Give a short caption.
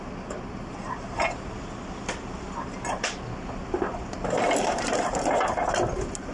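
Clay roof tiles clattering, cracking and scraping against a metal tank as it is hoisted up out of the roof.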